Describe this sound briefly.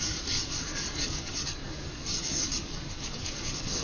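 Charcoal stick scratching across drawing paper in shading strokes.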